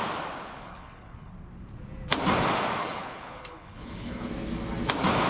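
Handgun shots in an indoor shooting range: two loud sharp reports about three seconds apart, each leaving a long echoing tail, with a fainter crack between them.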